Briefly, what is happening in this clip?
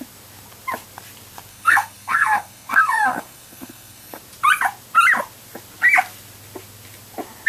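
Twelve-day-old Samoyed puppy whimpering and squeaking.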